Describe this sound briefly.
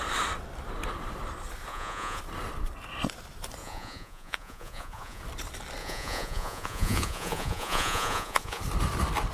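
Dual-sport motorcycle engine running steadily at low speed on a dirt track.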